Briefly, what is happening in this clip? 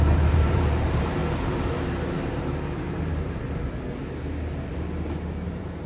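Kyoto Tango Railway KTR700-series diesel railcar pulling out of the station, its diesel engine running under power.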